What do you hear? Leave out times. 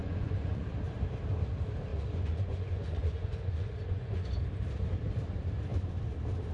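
A CFR electric locomotive and its double-deck passenger coaches rolling slowly past under a speed restriction.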